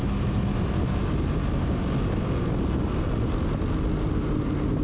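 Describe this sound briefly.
Kawasaki ER-6n's parallel-twin engine running steadily at highway speed, about 110 km/h, mixed with wind rushing over the microphone.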